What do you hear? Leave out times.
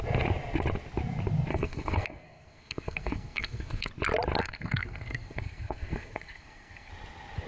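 Underwater noise through an action camera's waterproof housing as a spearfisher swims.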